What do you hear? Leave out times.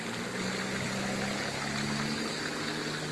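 Steady splashing rush of running water, even throughout.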